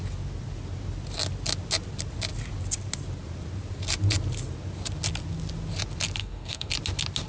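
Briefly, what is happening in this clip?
Scissors snipping through the stretchy shell of a toy banana squishy.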